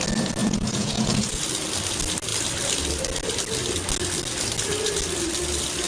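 Kitchen tap running in a thin, steady stream into the sink, a continuous even hiss of falling water.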